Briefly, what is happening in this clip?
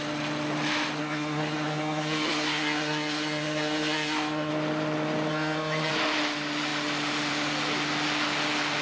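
Threshing mill running at work, belt-driven by a vintage tractor, as sheaves of oats are fed into its drum. It gives a steady hum with a rushing noise over it that rises and falls.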